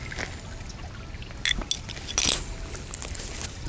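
Shallow creek water trickling under a steady hiss, with a few short sharp clicks about halfway through. The hiss grows louder near the end.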